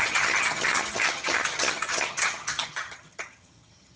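Audience applauding, the clapping thinning out and dying away about three seconds in.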